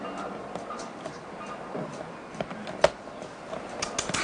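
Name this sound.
clicks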